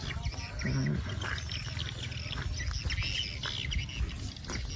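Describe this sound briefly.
Scattered faint bird chirps and twitters over a steady low rumble.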